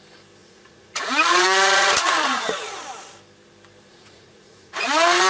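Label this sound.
dart blaster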